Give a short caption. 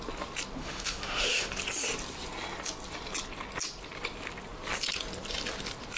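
Close-up eating sounds of braised lamb leg: biting and tearing meat off the bone and chewing it, with many small wet mouth clicks and smacks.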